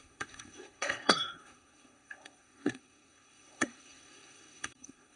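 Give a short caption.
Hands handling raw whole quail on a stainless steel tray: irregular wet slaps and knocks of the carcasses against the metal.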